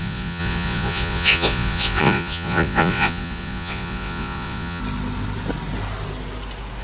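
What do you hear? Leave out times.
Stir-fried turkey and vegetables sizzling faintly in a frying pan while a spatula scoops them out onto a plate. Scattered sharp clinks and scrapes of the utensil against the pan and plate break the sizzle.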